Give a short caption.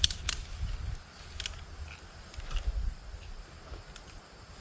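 Hand scythe cutting through dense ragweed.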